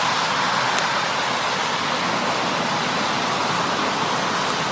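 Steady hiss of rain falling, even and unchanging throughout.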